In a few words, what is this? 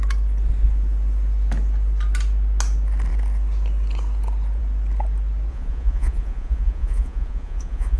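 pouring water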